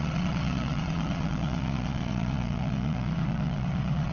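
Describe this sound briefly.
Chrysler A57 Multibank 30-cylinder engine, five flathead six-cylinder banks on one crankcase, running steadily at low speed with an even, deep hum.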